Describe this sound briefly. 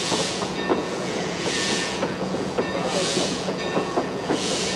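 Steam locomotive No. 30, a 2-8-2 Mikado, chuffing with its exhaust, heard from a passenger car down the train. The beats come steadily closer together as the train picks up speed, over the rumble of the cars rolling on the rails.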